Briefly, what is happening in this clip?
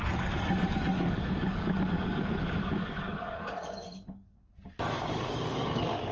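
Cordless drill running at speed with a steady motor whine.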